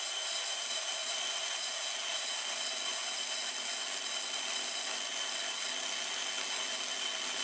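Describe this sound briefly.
High-voltage flare corona discharge from a thin bare copper wire above a metal plane: a steady, loud hiss with a high-pitched whine as the DC voltage is applied.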